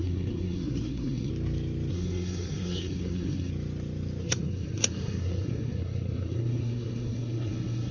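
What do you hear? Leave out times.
Steady low drone of an engine running.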